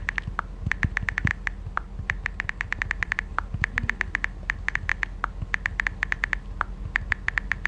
iPhone Texting, Remastered
Special S/O to Apple, iPhone!
iPhone Texting, can't get more juicyy! If you wanna credit, credit --> Apple, iPhone!
My two nieces, two Tiktokers, came by and sat on the sofa in my room. They both got iPhone and they were texting their friends, so I took the opportunity to record summ !!
We all tried to be as quiet as possible during the recording...!
If you enjoyed the sound, please STAR, COMMENT, SPREAD THE WORD!🗣 It really helps!
phone, keyboard, iphone, type, smart, text, typing, chill, mobile, relaxing, couch, friends, smartphone, texting